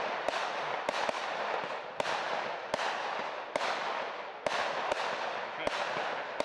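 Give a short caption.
Consumer fireworks going off.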